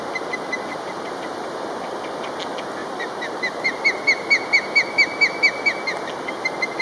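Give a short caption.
Osprey calling.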